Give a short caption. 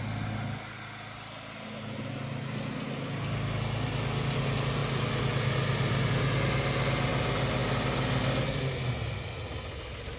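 John Deere 2955 tractor's six-cylinder diesel engine running, mostly at idle.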